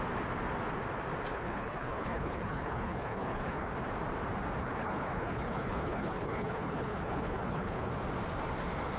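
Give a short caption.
Steady traffic noise: a continuous rush of passing road vehicles, with a few faint clicks late on.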